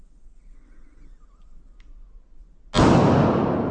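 A pistol shot about three seconds in: sudden and very loud, with a long echo dying away off the concrete walls of an indoor range.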